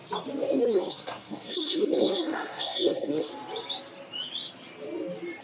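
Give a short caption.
Domestic high-flyer pigeons in a loft cooing in repeated low murmurs, with short high chirps scattered throughout.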